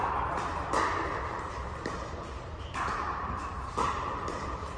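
Pickleball rally: sharp pops of paddles hitting a hard plastic ball, with the ball's bounces, about once a second, each echoing briefly in a large hall.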